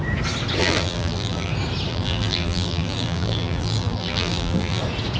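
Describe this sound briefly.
Small birds chirping over and over, with scattered clicks and crunches from puppies gnawing and tearing at a raw whole chicken on dry leaf litter.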